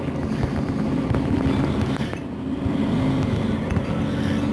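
Mercedes-Benz Citaro Facelift city bus's engine idling steadily while the bus stands at a stop, a low even hum.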